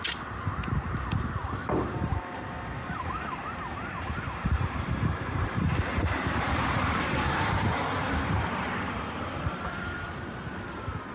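A distant emergency-vehicle siren wailing over street traffic, swelling and fading over several seconds. Two sharp clicks come in the first two seconds.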